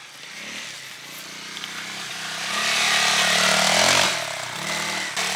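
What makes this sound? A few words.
motorcycle engine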